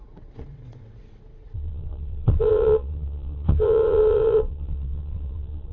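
Car horn sounded twice, a short blast then a longer one of nearly a second, both very loud, over a steady low rumble from a moving vehicle.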